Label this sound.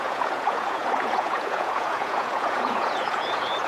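flowing water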